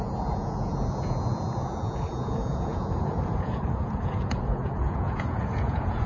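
Steady outdoor background noise with faint insect buzzing, and a single small click about four and a half seconds in.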